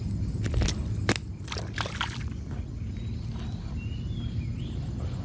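A small peacock bass released back into the lake: a few quick splashes and sloshes at the water's surface, between about one and two seconds in.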